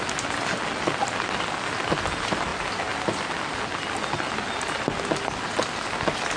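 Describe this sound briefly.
Steady rain falling, an even hiss with scattered sharper taps of individual drops.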